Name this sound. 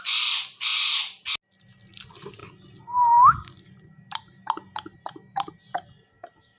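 parakeet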